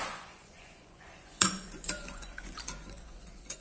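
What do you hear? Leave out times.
A metal spoon clinking against a glass bowl while stirring soy milk with agar-agar powder: a few sharp clinks with short ringing.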